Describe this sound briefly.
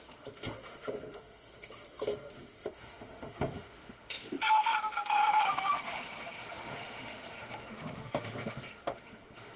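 Water running into a glass bowl of raw peanuts as they are washed by hand, in two loud spells with swishing and splashing between.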